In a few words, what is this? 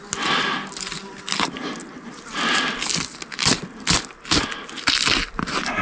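knife cutting meat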